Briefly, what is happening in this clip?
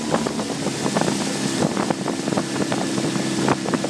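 Outboard motor of a boat pacing the rowers, running steadily with an even drone.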